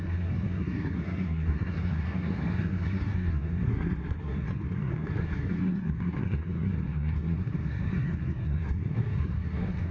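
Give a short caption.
Toyota Corolla GT rally car's engine heard inside the cabin at stage speed, its pitch rising and falling as the driver works the throttle and gears.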